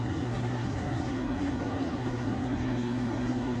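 Electric potter's wheel motor running at a steady speed with a low, even hum.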